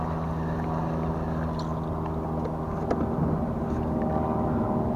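Minn Kota electric trolling motor running on a jon boat, a steady electric hum that changes about two and a half seconds in, its lower tones dropping out and higher ones carrying on.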